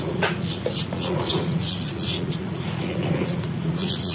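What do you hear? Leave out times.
Dry paintbrush rubbing back and forth over paper in quick, repeated strokes, blending the edges of freshly painted gouache so the colour fades softly.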